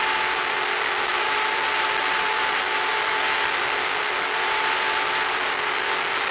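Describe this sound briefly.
Electric RC plane's motor and propeller running steadily in flight at about ten thousand rpm, heard from on board as a constant whir with a strong rushing hiss.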